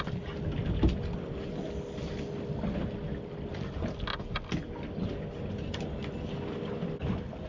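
Sound aboard a small fishing boat at sea: a steady low rumble with a constant hum, wind on the microphone, and a few sharp clicks or knocks, about half a second in and again around the middle.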